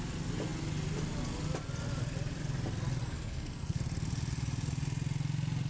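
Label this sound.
motorcycle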